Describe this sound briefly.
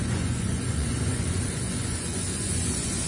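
Intermodal freight train's wagons, carrying semi-trailers, rolling past.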